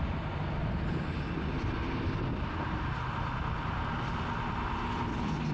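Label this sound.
wind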